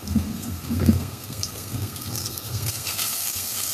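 Butter melting and sizzling in a hot pot, a steady hiss that grows louder from about three seconds in. A few low bumps come in the first second.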